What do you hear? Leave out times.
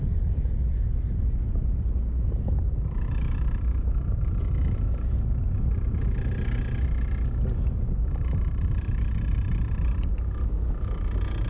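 Fishing boat's engine running with a steady low rumble.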